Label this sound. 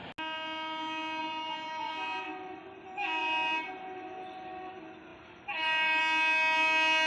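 train horn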